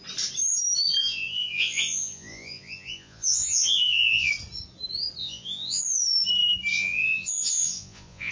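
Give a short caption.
Magpie-robin (kacer) singing: a loud, varied run of clear whistled phrases, the notes sliding up and down, broken by short pauses.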